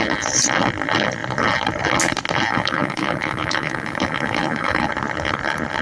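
Small hydrogen-oxygen thruster rig fed by water electrolysis, running with a steady bubbling, watery gurgle broken by scattered crackles and sharp pops. The two sharpest clicks come about two and a half seconds in.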